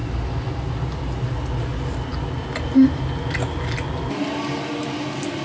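A person chewing bread, with small wet mouth clicks, over a low steady hum that drops out about two-thirds of the way through. A single short low blip comes about two and a half seconds in.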